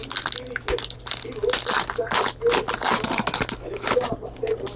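Foil wrappers of 2016 Panini Clear Vision football card packs being torn open and crinkled by hand, a dense run of sharp crackles that dies down about three and a half seconds in.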